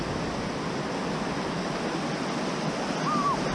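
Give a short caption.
Glacier-fed mountain creek rushing over rocks in whitewater rapids, a steady rush of water.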